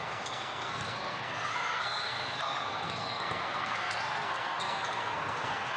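The steady din of a large hall during volleyball play: many voices talking and calling from the crowd and courts, with a few sharp thuds of volleyballs being hit.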